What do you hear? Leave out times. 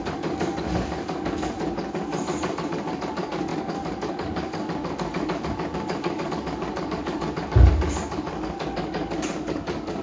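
CNF computerized embroidery machine stitching a design, its motor and needle running steadily.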